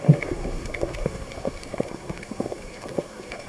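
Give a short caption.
Muffled underwater water noise.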